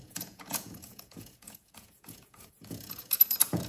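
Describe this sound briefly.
Hands fitting a carburetor back onto a chainsaw and tightening it down: scattered clicks, taps and knocks of small metal and plastic parts.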